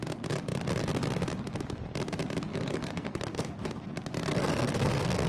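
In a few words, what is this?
fireworks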